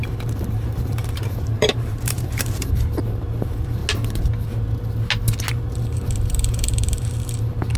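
Scattered small clicks and knocks of kitchen utensils and containers being handled, a few seconds apart, over a low steady hum.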